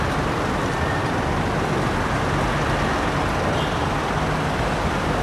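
A bare bus chassis's diesel engine running steadily, under an even wash of road noise.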